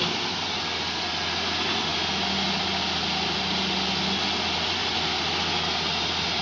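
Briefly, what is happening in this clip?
Wheeled excavator's diesel engine working under load, running steadily as it digs and swings, with a few brief knocks and clanks of the bucket and soil.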